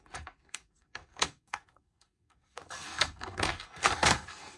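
Paper trimmer cutting cardstock: a few sharp clicks and taps as the sheet is set against the guide, then about two seconds of continuous scraping with several stronger strokes as the blade is run along the track.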